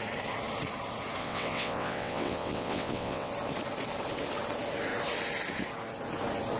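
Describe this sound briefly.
Vacuum cleaner running with a steady whine while its hose nozzle sucks up small hard bits of debris from a shag rug, which crackle and rattle irregularly as they go up the hose. The audio is sped up to double speed.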